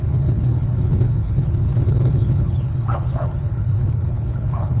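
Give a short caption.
Steady low rumble of wind on an outdoor nest-cam microphone.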